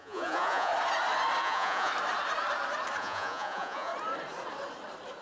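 Studio audience laughing at a punchline. The laughter swells about half a second in and slowly dies away.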